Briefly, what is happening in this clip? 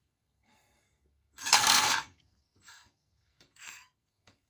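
Small electric motor driving a pinion gear along a rack in several short bursts, with gear clatter and the robot scraping on concrete.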